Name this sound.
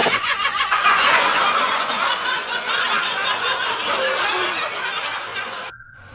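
laughter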